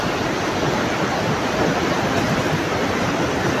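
Steady rush of river water pouring over a weir, an even hiss with no breaks.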